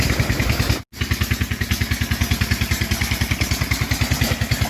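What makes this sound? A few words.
engine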